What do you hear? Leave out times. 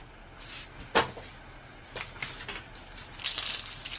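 Plastic packaging of a trading-card box being torn open and crinkled by hand, with clicks and taps of hard plastic card cases.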